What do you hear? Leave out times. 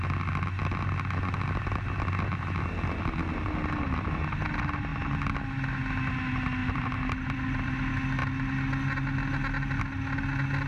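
Open-wheel race car's engine running hard at racing speed, heard onboard with heavy wind noise.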